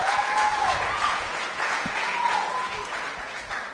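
Audience clapping, with a few voices calling out over it, dying away.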